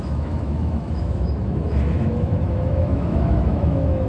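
Scania L94UB bus underway, heard from inside the cabin: steady low engine and road rumble, with a drivetrain whine that rises in pitch from about two seconds in and falls away again near the end.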